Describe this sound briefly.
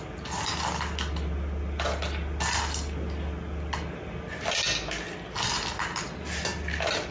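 Ground walnut pieces rustling and clicking against their bowls as fingers sift and pick through them for leftover bits of shell: soft, irregular clicks with a few sharper ones.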